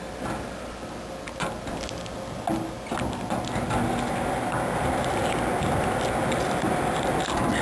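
Handling noise: scattered clicks and rustles of hands working an object right next to the microphone, with one sharp click nearly two and a half seconds in and a brief louder rustle near the end.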